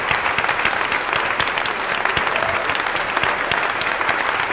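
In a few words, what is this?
applause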